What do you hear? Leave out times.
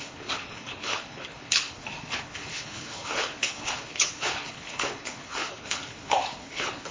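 A person eating close to the microphone.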